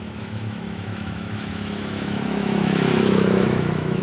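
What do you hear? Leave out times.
A motor vehicle passes along the road.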